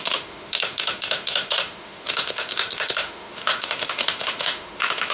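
Keys of a Qisan Magicforce Smart 49 40% mechanical keyboard with Gateron Brown tactile switches pressed by hand in short bursts of rapid clicks with brief pauses between, the stabilized keys included. The clicks are clean, with no ping, ring or stabilizer rattle.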